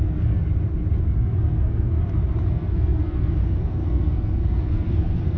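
Sportfishing boat's engines running with a steady low rumble as it motors in toward the dock.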